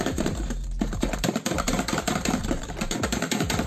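Wire balloon whisk beaten fast by hand through whipped eggs and sugar in a plastic mixing bowl: a rapid, even clicking and tapping of the wires against the bowl, with a brief pause about a second in. The mixture is already beaten to a thick, fluffy sponge batter.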